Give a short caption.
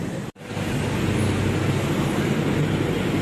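Steady road traffic noise from passing cars, trucks and motorcycles.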